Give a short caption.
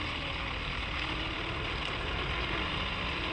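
Nissan Navara NP300's 2.3-litre four-cylinder turbodiesel running as the pickup works over rough off-road ground, its pitch wavering up and down, under heavy wind noise on the microphone.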